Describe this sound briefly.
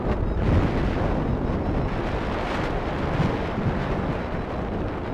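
Heavy wind noise on the microphone of a paraglider pilot's camera in flight: a loud, steady rush of air with low buffeting throughout.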